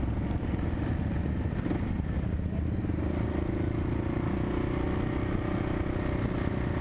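Motorcycle engine running steadily at road speed, heard from on the bike itself, over a constant rush of wind and road noise.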